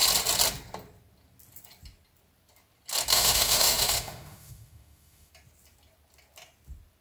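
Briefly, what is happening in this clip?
Hand-operated 2-ton chain fall being worked in spurts.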